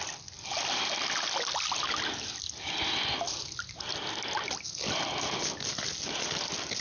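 Water dripping and trickling off a monofilament fishing net as it is hauled by hand out of the water, with many small wet clicks and splashes from the mesh.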